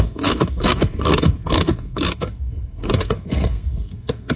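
Hand ratchet clicking in quick even strokes, about four a second, as it turns a small mounting screw through a socket extension. The clicking pauses briefly a little past halfway, then comes back as scattered clicks with light metal rattling.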